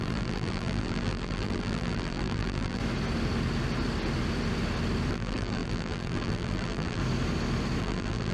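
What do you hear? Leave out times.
A heavy vehicle engine idling steadily, a constant low hum with a thin high whine above it that does not change.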